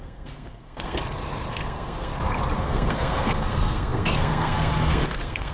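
Large conventional fishing reel being cranked hard, a sustained mechanical gear rattle that starts abruptly about half a second in, while a heavy hooked fish is reeled up to the boat.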